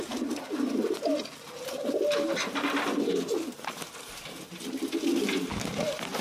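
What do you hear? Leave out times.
Pigeons cooing over and over, low rising-and-falling calls, with light crisp clicks scattered among them.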